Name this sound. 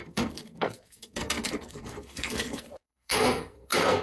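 hammer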